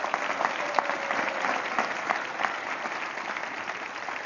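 Applause from a large audience: many hands clapping steadily, easing a little toward the end.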